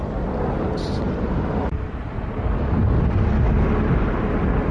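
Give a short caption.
Steady outdoor rumble of wind rushing across the camera microphone, strongest in the low end.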